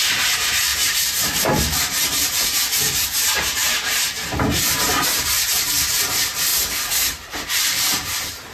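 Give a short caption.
Sandpaper rubbing along varnished wooden oar shafts by hand: steady sanding strokes with short pauses, scuff-sanding the polyurethane between coats.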